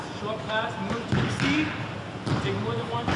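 About four sharp thuds of soccer balls being kicked and struck during goalkeeper shot-stopping practice, in a large echoing hall. Voices call out in the background.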